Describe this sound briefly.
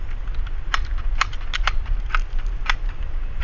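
A series of irregular sharp clicks as 9mm cartridges are pressed one by one into a Hi-Point C9 pistol magazine.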